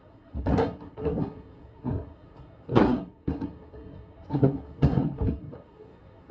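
Clear plastic refrigerator crisper drawer knocking and scraping against the fridge's plastic liner and rails as it is fitted back into the bottom compartment: a string of short clattering knocks, the loudest about three seconds in.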